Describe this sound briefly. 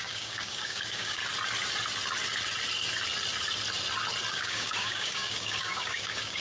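Battered chicken deep-frying in hot oil, a dense steady sizzle.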